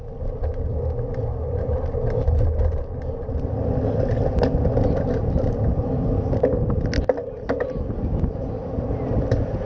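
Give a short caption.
Steady rumble of road and wind noise picked up by a camera on a moving bicycle in city traffic, with a few short knocks from bumps along the way.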